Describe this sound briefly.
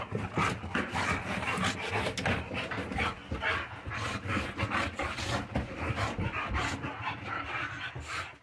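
American Bully dogs play-wrestling: heavy panting and scuffling.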